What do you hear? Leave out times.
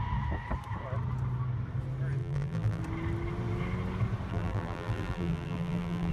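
A car's engine, heard from inside the cabin, revving up and falling back again and again as it is driven hard through an autocross cone course, with the tyres squealing in short bursts through the corners.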